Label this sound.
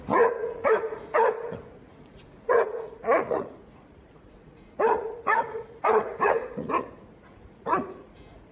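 dog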